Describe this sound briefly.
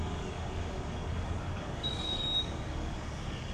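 Steady low rumble of road traffic.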